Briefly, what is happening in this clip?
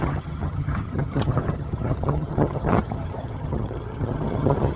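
Wind buffeting the microphone on a moving motor scooter, over the scooter's engine running steadily.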